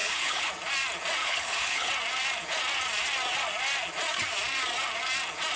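1956 Packard 374 V8 turning over and firing on gas poured into the carburetor, unmuffled through open exhaust manifolds, running rough and pulsing while it puffs smoke.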